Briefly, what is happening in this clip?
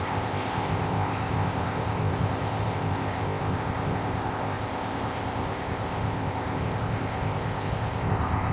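A compressed-air paint spray gun hisses steadily as paint is sprayed onto a car body, over a steady low hum from the spray booth's ventilation.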